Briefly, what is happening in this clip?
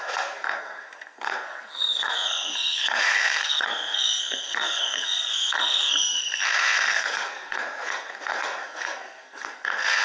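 Fireworks going off in a steady barrage of bangs, with several louder crackling bursts.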